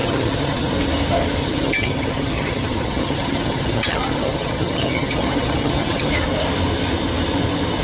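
Metal spoon stirring chicken in a steel karahi, with a few sharp clinks of the spoon against the pot over a steady hiss.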